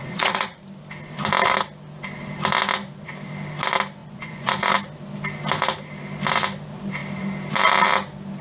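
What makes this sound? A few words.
MIG welder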